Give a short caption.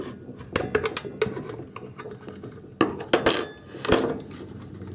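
14 mm open-end spanner clinking against the nut of a panel-mount fuse holder as it is turned loose, in irregular metallic clicks.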